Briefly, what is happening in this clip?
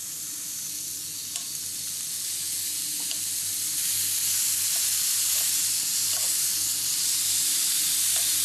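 Thin slices of beef sizzling on a hot ridged grill pan. After a few clicks.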